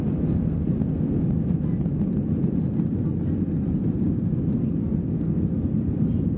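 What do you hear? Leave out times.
Airbus A320-200 jet engines at takeoff power during the takeoff roll, heard from inside the passenger cabin as a steady, loud, low-pitched noise.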